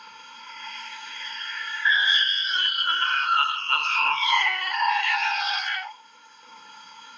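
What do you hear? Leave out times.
A sika deer call blown by the hunter.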